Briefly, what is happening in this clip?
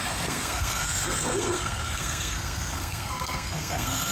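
1/10-scale electric RC touring cars running laps on concrete, their motors whining and rising and falling in pitch as they accelerate and brake, over a low rumble.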